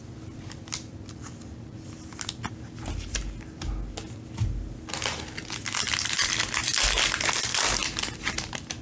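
A foil Panini Prizm UFC hobby pack crinkling and being torn open by hand. The dense crackle builds about halfway through and is loudest near the end. Before it there are a few light taps and rustles as the pack is handled.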